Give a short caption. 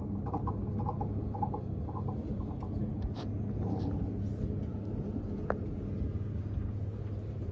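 Steady low rumble and hum of a large indoor exhibition hall: the room tone of ventilation and distant visitors.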